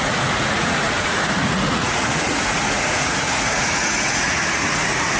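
Waterfall pouring over rocks into a pool: a steady, even rush of water.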